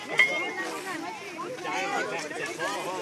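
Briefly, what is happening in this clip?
Several voices of children and adults chattering in the background.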